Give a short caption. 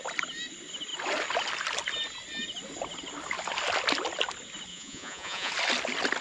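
A person wading slowly through shallow water among reeds and grass.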